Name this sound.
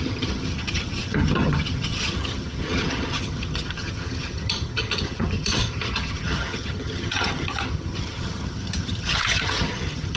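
power tool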